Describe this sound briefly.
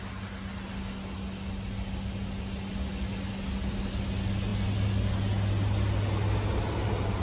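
C-130 turboprop engines and propellers droning steadily, heard inside the cockpit.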